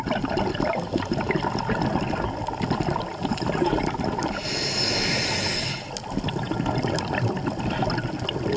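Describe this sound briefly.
Scuba breathing underwater.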